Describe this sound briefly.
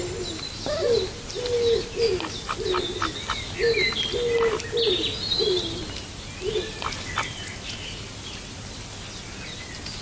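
Small garden birds singing and chirping throughout, with high quick trills and tweets.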